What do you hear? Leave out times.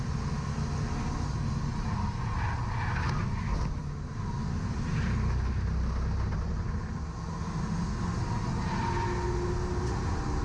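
Stock BMW E36 Compact engine working hard on a race track, heard from inside the cabin with road and wind noise.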